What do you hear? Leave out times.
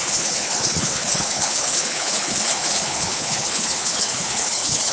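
Steady rush and splash of water gushing from a 7.5 HP solar pump's outlet pipe into a pond.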